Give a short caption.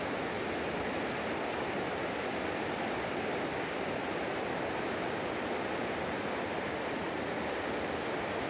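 Barachukki Falls on the Kaveri (Cauvery) river in heavy flow: a steady, loud rush of water pouring over the rocky falls.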